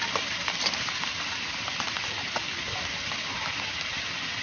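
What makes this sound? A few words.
vegetable peeler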